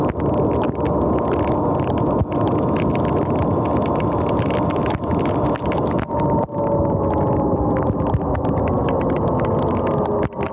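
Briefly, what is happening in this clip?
Sur-Ron X electric dirt bike under way on wet pavement: a steady whine from the electric motor and drive over a constant hiss of tyres on the wet surface and wind, with frequent sharp ticks.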